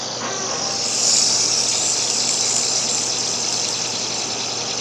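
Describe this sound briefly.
Red fidget spinner's bearing whirring as it spins between the fingers.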